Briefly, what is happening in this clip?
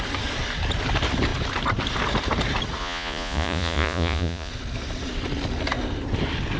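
Wind buffeting a GoPro Hero 8's microphone on a fast downhill mountain bike run, with the tyres running over a dirt trail and the bike rattling over bumps. The sound drops out briefly several times.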